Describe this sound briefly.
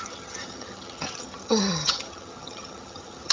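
Wet, open-mouthed chewing and lip smacking from eating soft, sticky fufu with egusi soup by hand.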